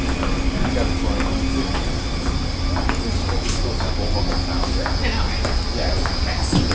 Appleton, WI, USA - Tunnel between Memorial Hall and Wriston
Walking in the underground tunnel between Memorial Hall and Wriston. There are a couple of different rooms, which hopefully you can hear on the recording–the buzz as we approach a machine at 0:10 and 0:46 which intensifies until 0:59, a door closes behind us at 0:15. Note how echoey it is at 0:29, but out footsteps around 1:07 sound very deadened.